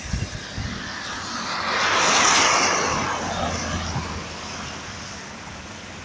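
A vehicle passing on a wet road: a rush of tyre spray that swells about two seconds in, peaks, and fades over the next few seconds, over a steady low road rumble with a few low thumps near the start.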